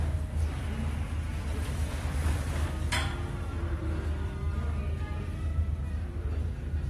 Homerton Hospital, Clapton, London, UK - Waiting for a blood test, Homerton Hospital
Usually when I go to this hospital for a blood test it is full of people waiting. Today was amazingly quiet, only 3 others. Even the nurse remarked on nobody being there. The piercing bleeps were just as loud though and it's remarkable how much low frequency sound is present in hospitals.
Greater London, England, United Kingdom, 24 October 2019